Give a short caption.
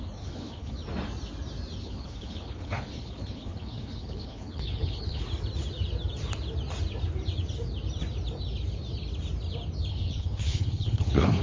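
A low, steady rumble with scattered clicks and rustling.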